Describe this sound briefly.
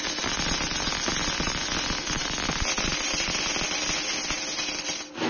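Arc welding on steel.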